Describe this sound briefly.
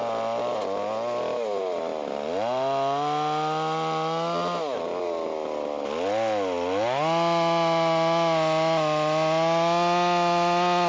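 Ported Stihl 026 two-stroke chainsaw with a 28-inch bar cutting into a big white oak log at high revs. Its engine note dips and climbs back several times as it loads up in the cut and frees again.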